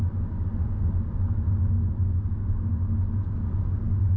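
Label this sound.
car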